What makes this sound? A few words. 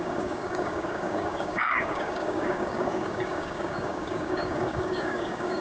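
roe deer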